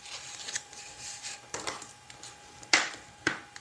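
Red cardstock being folded on its score lines and handled on a tabletop: light rustles and clicks, with a few short, crisp scrapes. The loudest come about two and a half seconds in.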